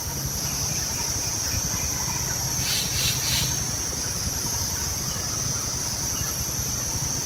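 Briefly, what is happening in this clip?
Steady high-pitched insect drone over a low rumble, with two short clusters of bursts.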